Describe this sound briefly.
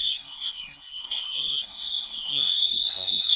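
Bald eagle eaglets begging for food.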